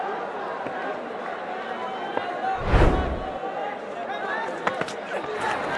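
Steady crowd and field-side voices in a cricket stadium, with one loud burst about halfway through that is deep and lasts under a second.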